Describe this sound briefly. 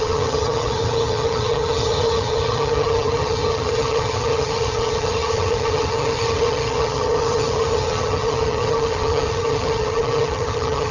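Laser cutter running as it engraves a wooden sheet: a steady machine drone with a constant mid-pitched hum over a low hum and a blower-like hiss.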